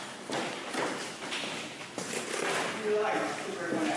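Footsteps on a hard floor, about two a second, with one louder knock about two and a half seconds in. A brief voice near the end.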